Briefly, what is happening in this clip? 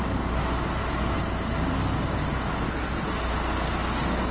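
Heavy vehicle's engine idling, a steady low rumble, with a couple of faint clicks.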